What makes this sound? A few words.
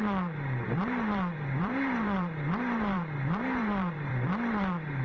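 race car engine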